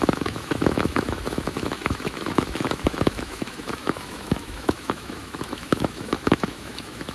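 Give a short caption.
Heavy rain falling steadily, with many sharp, close drops striking nearby surfaces.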